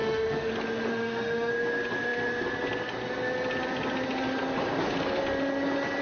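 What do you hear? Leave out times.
Tobu 5700 series electric train running, its nose-suspended traction motors and gears whining over the rumble of wheels on rail. The whine slowly rises in pitch as the train gathers speed.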